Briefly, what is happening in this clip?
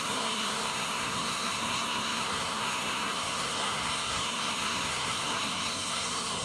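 Brazing torch flame running with a steady, even rush as it heats a copper refrigerant line joint.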